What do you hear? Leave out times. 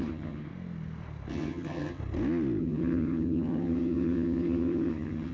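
2021 Kawasaki KX250's four-stroke single-cylinder engine under riding load, revving up and falling off again and again as the throttle opens and closes through corners and straights, with brief drops in loudness where the throttle is shut.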